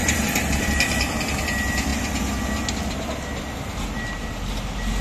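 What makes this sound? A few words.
bulldozer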